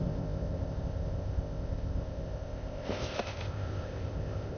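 Car engine and tyre rumble heard from inside the cabin as the car rolls slowly, steady and low, with a short hiss about two and a half seconds in.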